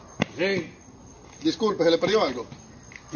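A man's voice making several short wordless vocal sounds that rise and fall in pitch, with a sharp click about half a second in. Crickets chirp steadily in the background.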